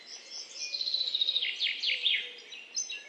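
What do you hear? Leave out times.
Birds singing in bouts of high, rapid trills and chirps over a steady outdoor background hiss.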